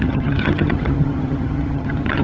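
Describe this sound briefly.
Handling noise on a small onboard camera's microphone as hands pick it up.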